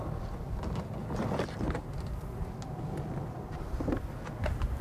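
A few light clicks and knocks as the Beechcraft Baron 58's rear cargo door is unlatched and swung open, over a steady low outdoor rumble.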